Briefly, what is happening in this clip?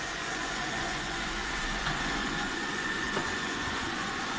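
iRobot Roomba 612 robot vacuum running: a steady whir from its vacuum motor and spinning brushes as it moves across a tiled floor, with a few faint clicks.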